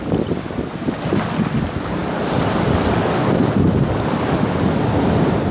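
Ocean surf washing onto a beach, with wind buffeting the microphone. The wash swells in the middle and drops away near the end.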